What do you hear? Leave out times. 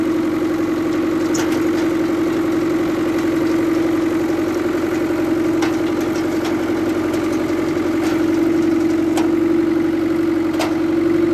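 Tractor engine running steadily while it tows an OMAS 104 bale loader.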